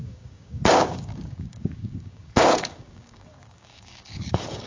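.22 LR semi-automatic pistol fired twice, about a second and three-quarters apart. A softer knock with a brief rustle follows near the end.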